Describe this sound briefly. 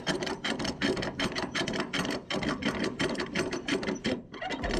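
Hand-cranked strap roller clicking rapidly as a flatbed cargo strap is wound tight onto it.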